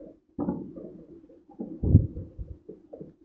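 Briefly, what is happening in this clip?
Distant New Year's fireworks and firecrackers going off across the city: a series of muffled bangs, each trailing off.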